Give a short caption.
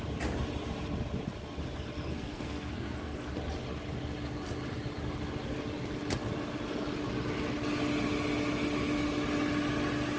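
Steady mechanical drone of chiller-plant machinery running.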